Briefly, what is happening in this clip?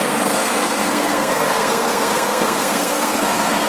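Massey Ferguson 2635 tractor running steadily under load, driving a super seeder whose rotary tiller churns maize stubble and soil as it sows wheat in the same pass.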